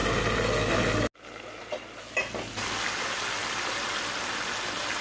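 Flour-coated chicken drumsticks deep-frying in hot oil in an iron wok, a steady sizzle of bubbling oil. The sound drops out abruptly about a second in, a couple of light clicks follow, and the steady sizzle comes back.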